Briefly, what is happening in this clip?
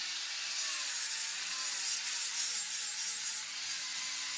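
Angle grinder with an abrasive disc sanding the edge of a solid wood slab tabletop: a steady motor whine over a hiss of abrasion on wood. The whine's pitch sags and recovers several times as the disc is pressed into the wood.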